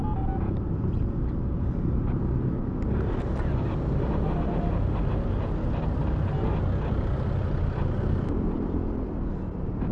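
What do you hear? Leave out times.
Wind rushing over the microphone with a Honda scooter's engine and road noise underneath, while riding in traffic.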